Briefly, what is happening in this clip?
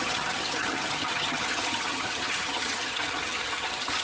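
Chicken wings deep-frying in hot oil in a pot: a steady crackling sizzle with scattered small pops, as wooden chopsticks turn the wings.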